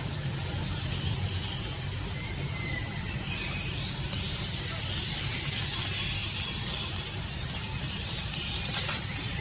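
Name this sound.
insects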